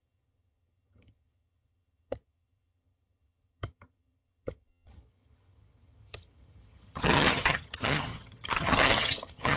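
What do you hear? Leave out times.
A few sharp, isolated clicks.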